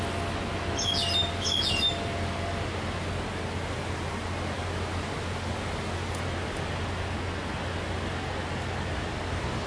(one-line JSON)
{"title": "Civic Boulevard, Taipei City - Noise and the sound of birds", "date": "2015-01-27 14:02:00", "description": "Noise and the sound of birds\nZoom H2n MS +XY", "latitude": "25.05", "longitude": "121.52", "altitude": "4", "timezone": "Asia/Taipei"}